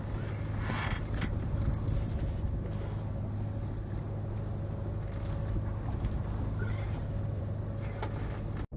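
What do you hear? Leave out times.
Sailing yacht's inboard engine running at steady revs while motor sailing: a constant hum under a wash of water and wind noise.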